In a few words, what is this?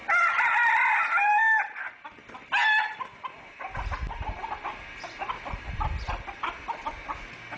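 chicken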